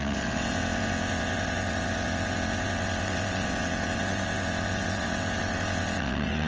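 Airbrush spraying thinned acrylic paint, a steady hiss of air that stops about six seconds in, over a constant steady motor hum.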